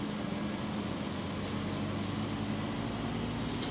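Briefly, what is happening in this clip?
Scania OmniCity city bus heard from inside the passenger saloon while driving.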